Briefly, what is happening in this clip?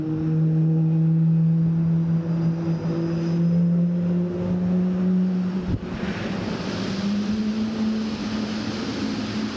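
GE90 turbofan of a Boeing 777 freighter spooling up during engine start.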